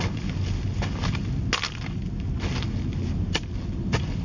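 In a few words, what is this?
hoe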